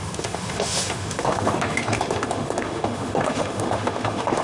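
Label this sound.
debris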